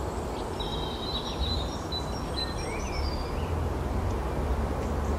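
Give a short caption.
Small songbirds chirping and singing in short high phrases and trills throughout.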